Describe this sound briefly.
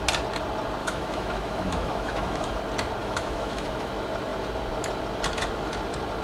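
Home-movie projector running: a steady mechanical drone of motor and film transport, with scattered sharp clicks.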